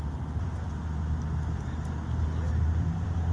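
Street traffic: a low, steady engine rumble from vehicles on the road, growing a little louder after about two and a half seconds.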